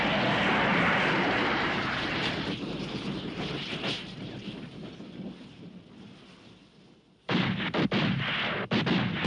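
Film battle sound: the rumble and hiss after a steam train is blown up, dying away over several seconds to near quiet. About three-quarters of the way through, a machine gun and rifles suddenly open fire in rapid shots.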